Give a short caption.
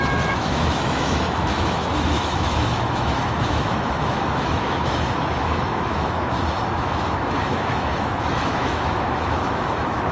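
Steady rumble of a freight train rolling away mixed with road-traffic noise.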